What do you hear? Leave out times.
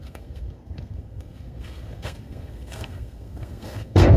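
Rustling of a disposable painter's coverall and scuffing steps in shoe covers on asphalt, with faint clicks and rustles.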